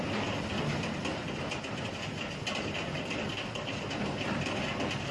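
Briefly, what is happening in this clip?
Industrial shredding machine running.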